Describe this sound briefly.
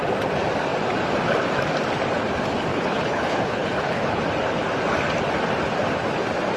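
Fast river rapids rushing loudly and steadily, an even wash of white water.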